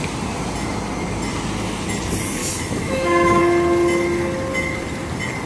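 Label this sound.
diesel locomotive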